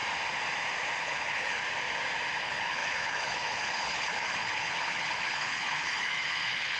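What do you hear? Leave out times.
Eurofighter Typhoon jet engines (Eurojet EJ200 turbofans) running at low power, a steady high whine over a rushing roar that holds an even level with no surge of a take-off run.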